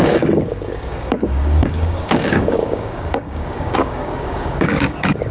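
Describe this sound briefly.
Meat cleaver chopping a raw lamb's leg on a thick wooden cutting board: a dozen or so sharp chops at irregular spacing.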